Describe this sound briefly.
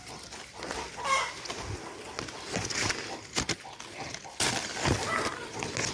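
Several sharp clicks and snaps from a hand working through a citrus tree's branches and leaves to take hold of a fruit.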